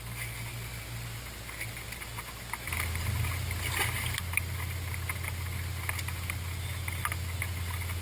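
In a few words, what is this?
trolling motor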